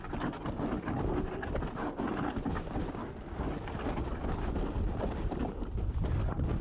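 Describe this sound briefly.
Mountain bike descending a steep rocky trail: tyres crunching and rattling over loose rock and gravel.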